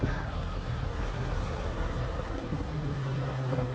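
BMW S1000RR inline-four engine running with street traffic around it. About two and a half seconds in, the sound changes to a steady cruising engine note as the bike rides along in third gear.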